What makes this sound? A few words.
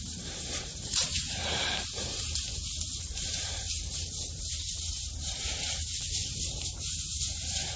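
hound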